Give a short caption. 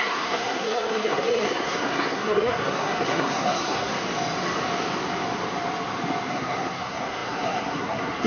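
JR Central KiHa 75 diesel multiple unit approaching and passing close over a level crossing, its diesel engines running and its wheels clattering on the rails, with the crossing's warning alarm ringing.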